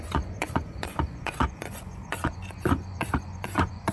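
Bamboo pole pounding sticky rice in a plastic bucket: a run of irregular thuds, about three a second.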